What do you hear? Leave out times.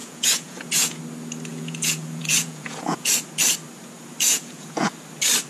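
Aerosol spray paint can hissing in more than a dozen short, quick bursts, paint dabbed on in camo patches.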